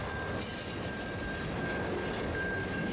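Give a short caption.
Canadian Pacific freight cars rolling steadily past at close range: wheels squealing and clattering over the rails in an irregular rhythm as each car goes by, with a steady high-pitched tone over the rumble.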